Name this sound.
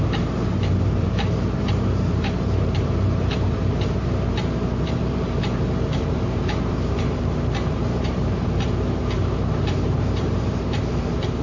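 cuckoo clock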